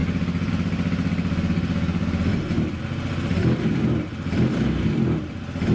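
Honda Vision 110 scooter's single-cylinder four-stroke engine idling, then revved up several times with the throttle, with the bench it stands on rattling. It revs up freely rather than refusing to rev, the sign that the engine-management fault is cured after the sensor was replaced and reset.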